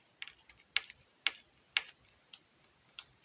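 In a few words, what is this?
plastic pick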